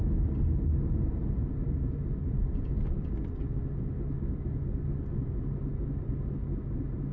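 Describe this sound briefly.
Mercedes-Benz O550 Integro Ü coach's diesel engine idling steadily while the bus stands still.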